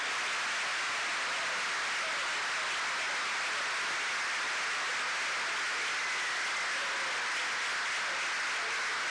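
Audience applauding, an even clatter recorded so loud on the home-video soundtrack that it distorts into a steady hiss.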